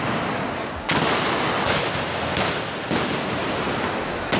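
Five black-powder blank shots from the festival arquebuses, fired one after another at uneven intervals over steady background noise. The first four come about half a second to three-quarters of a second apart, and the last follows after a longer gap of about a second and a half.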